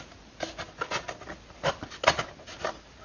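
Pencil scratching short marks on a wooden part, guided along a metal rule, with a few light taps and scrapes of the rule and hands against the wood.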